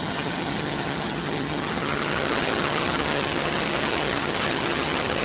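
Steady rushing of whitewater river rapids in the gorge below, an even, unbroken roar with a steady high hiss on top.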